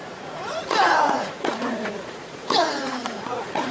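Tennis rally on a grass court: four racket strikes on the ball, about a second apart, two of them followed by a player's short grunt.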